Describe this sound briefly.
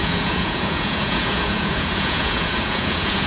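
Union Pacific freight train of covered hopper cars rolling steadily past, with a continuous rumble of steel wheels on rail and clusters of sharp clicks from the wheels now and then.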